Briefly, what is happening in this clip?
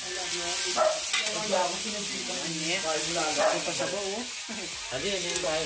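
Duck meat and vegetables sizzling in a hot metal wok while a metal spatula stirs them, scraping and clicking against the pan. Voices talk in the background.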